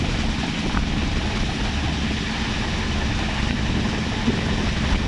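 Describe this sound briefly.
Passenger train running along the line, heard from its open window.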